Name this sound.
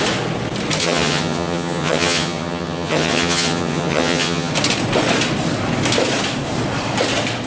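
wire cutting machine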